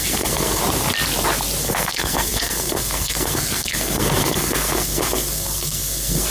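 Close-miked chewing of instant noodles: a run of short, irregular wet mouth clicks that thins out and goes quieter near the end.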